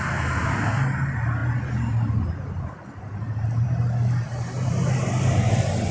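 City street traffic with cars driving past and a steady engine hum. The hum is loudest near the end as a school bus passes close by.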